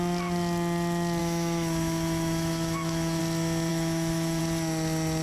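Multiplex Easystar 2 RC plane's electric motor and pusher propeller running at a steady high whine, heard from on board the plane; the pitch sags slightly near the end.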